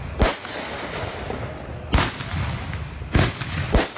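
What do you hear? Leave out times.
Fireworks going off.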